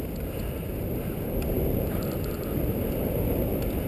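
Dog sled running over a snow trail: a steady low rumble of the runners on the snow, mixed with wind on the microphone.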